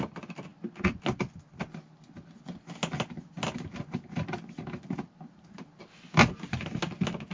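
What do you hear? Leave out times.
Hand screwdriver driving screws through a metal light fixture's frame into the ceiling: irregular clicking and scraping of the driver turning in the screw heads, with a few sharper knocks.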